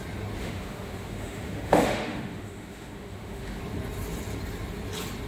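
Steady low hum in the BOPP tape slitting-rewinding machine's workshop, with one loud clank about two seconds in that rings out over half a second, as shafts loaded with slit tape rolls are unloaded from the machine.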